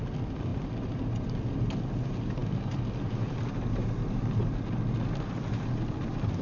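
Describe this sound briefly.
Car driving on a wet road in rain: steady road noise with rain hitting the windshield.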